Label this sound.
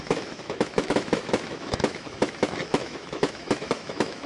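fireworks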